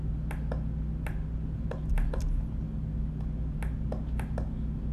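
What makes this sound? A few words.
computer mouse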